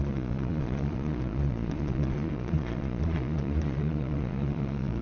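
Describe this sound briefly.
Airbus A319 jet engines at taxi power heard from inside the cabin: a steady low rumble with an even low hum running through it.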